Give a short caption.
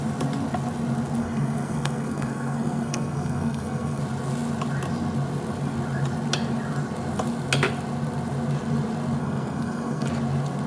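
Marinated duck meat and garlic cloves sizzling steadily on a hot ridged tabletop grill.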